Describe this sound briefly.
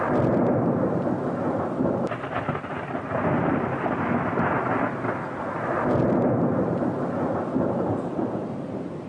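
Thunderstorm: continuous rumbling thunder over steady rain.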